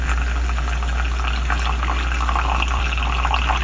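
Pine-needle tea trickling through a paper coffee filter in a pour-over cone into a cup: a faint, steady trickle with fine drips.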